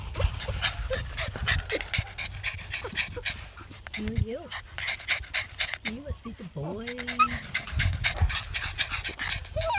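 Labrador retriever puppies panting quickly, with two short gliding voice sounds about halfway through.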